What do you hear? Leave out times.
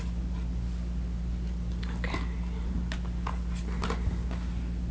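Tarot and oracle cards being handled and dealt onto a cloth: a scatter of short card flicks, snaps and taps as cards are drawn from the deck and laid down, over a faint steady low hum.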